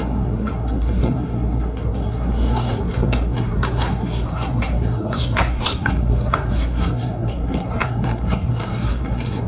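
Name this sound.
chewing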